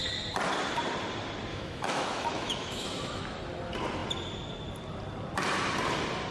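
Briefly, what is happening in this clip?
Badminton rackets striking a shuttlecock in an echoing sports hall during a rally.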